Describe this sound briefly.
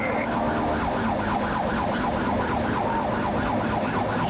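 Police car siren sounding continuously in a fast, rapidly repeating warble, heard from inside the pursuing squad car with engine and road noise beneath it.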